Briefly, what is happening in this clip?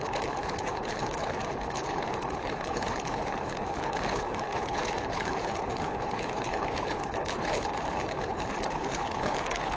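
Steady, loud rushing of wind over a bicycle-mounted camera's microphone while riding on a wet, foggy road.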